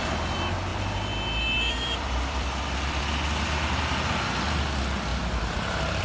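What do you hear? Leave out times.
Boeing 737-800's jet engines at taxi power, heard from across the airfield as a steady low rumble that swells and eases.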